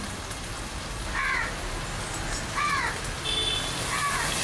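A crow cawing three times, about a second and a half apart, each caw short and rising then falling in pitch.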